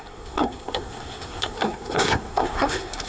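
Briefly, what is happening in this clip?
A quick, irregular run of about a dozen sharp clicks and knocks from hard plastic engine-bay covers being handled and unclipped.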